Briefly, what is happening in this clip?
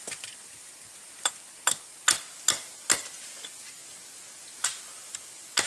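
Small hardware-store axe with a hickory handle chopping into a stick of wood. About twenty sharp wooden knocks come in quick runs of five or six, with short pauses between the runs.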